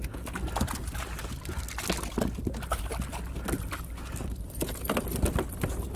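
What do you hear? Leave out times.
Mackerel splashing at the surface as it is reeled in beside a kayak.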